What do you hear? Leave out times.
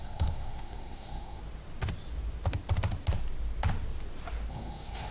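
Typing on a computer keyboard.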